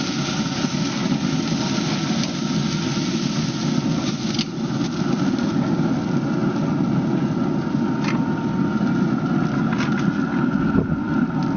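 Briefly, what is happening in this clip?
Traeger pellet grill running with the steady whir of its fan. The large steak sizzles on the hot grate as tongs lift it off, and the tongs click on the grate a few times.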